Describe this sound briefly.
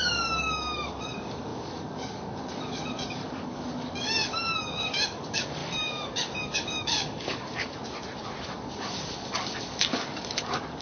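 A run of high-pitched squeaks.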